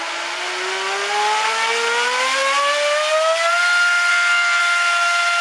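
Turnigy H3126 1300 kV brushless motor spinning an APC 7x8 pylon racer propeller on a 5-cell pack, being throttled up: a loud whine that rises in pitch over about four seconds, then holds steady at full throttle.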